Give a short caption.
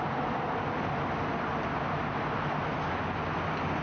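Steady roar of road traffic mixed with the low hum of a fire engine's diesel engine running, unchanging throughout.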